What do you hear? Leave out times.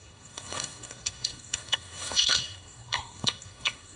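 Birds' wings flapping and scuffling on a nest of sticks in three bouts.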